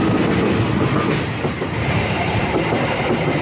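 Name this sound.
train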